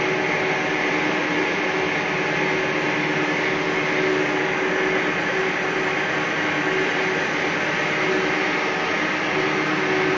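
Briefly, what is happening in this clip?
Plastic recycling 'mother baby' extrusion line running steadily: a constant loud machine drone of motors and drives with a steady hum and a higher whine over it.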